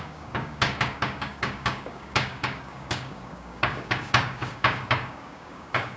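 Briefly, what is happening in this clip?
Chalk writing on a blackboard.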